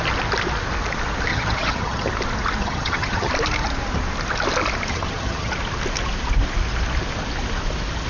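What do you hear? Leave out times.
Lake water lapping at the shore: a steady wash with scattered small splashes and ticks.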